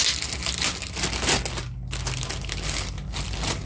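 Clear plastic packaging bag crinkling in quick, irregular crackles as a speaker is pulled out of it, with a short lull about halfway through.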